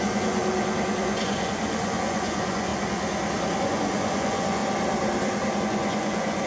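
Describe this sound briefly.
Diesel-electric locomotives of a slow grain train running past: a T class hood unit leading EL class locomotives, their engines giving a steady drone with a deeper hum as the lead unit comes close.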